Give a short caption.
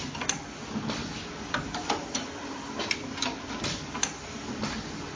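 Paper baking cup forming machine running, its forming mechanism giving a quick, uneven run of sharp clicks and knocks over a steady hum.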